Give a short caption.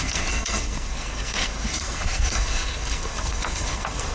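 Scattered clicks, taps and short rattles of hand tools, plastic connectors and engine parts being handled during reassembly of a car engine, over a steady low hum.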